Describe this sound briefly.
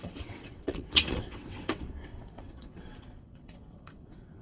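Door of a Dometic fridge being worked on its hinges and latch.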